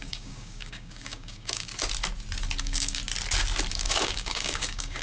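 Foil wrapper of a Panini Illusions football card pack crinkling and tearing as it is ripped open by hand, in a run of crackles starting about one and a half seconds in and loudest near the end.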